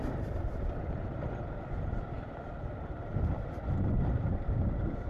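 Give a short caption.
Small motorcycle engine running.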